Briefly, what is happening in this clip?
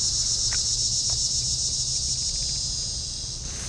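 A chorus of singing insects such as crickets.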